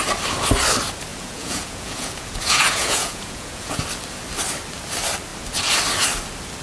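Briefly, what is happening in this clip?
A spatula folds almond flour and powdered sugar into meringue in a glass bowl, the macaronage stage of making macarons.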